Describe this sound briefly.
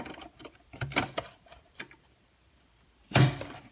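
Hands handling fabric and an elastic band on a sewing machine bed, making scattered light rustles and small clicks.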